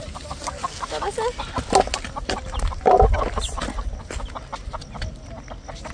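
Domestic chickens clucking, with scattered small clicks and taps; two sharp louder sounds at about two and three seconds in, the second the loudest.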